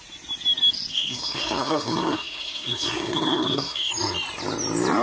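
Spotted hyenas growling in a run of loud calls that rise and fall, starting about half a second in, with one call gliding down near the end. Birds chirp faintly above them.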